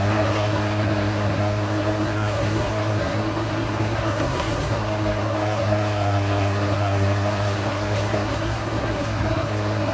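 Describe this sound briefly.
Komatsu tracked excavator's diesel engine running with a steady drone, its pitch drifting a little as the machine works. Scattered knocks and cracks come through it.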